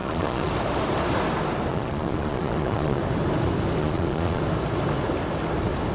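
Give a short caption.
Sea surf washing on a rocky, pebbly shore.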